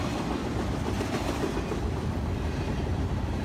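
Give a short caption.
Double-stack intermodal freight train rolling past close by: a steady rumble from the well cars, with wheels clicking over the rail joints.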